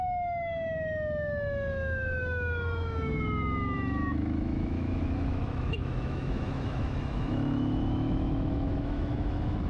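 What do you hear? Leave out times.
Fire truck siren.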